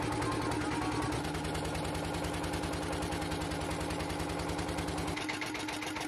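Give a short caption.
A fishing boat's motor running with a steady, rapid chugging.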